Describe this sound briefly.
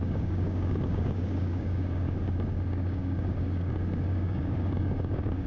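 Car driving at a steady speed: even engine and road noise with a strong steady low hum.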